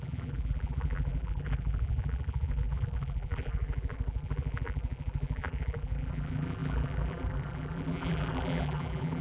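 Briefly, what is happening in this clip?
Suzuki Thunder motorcycle's engine running at low speed, pulsing steadily.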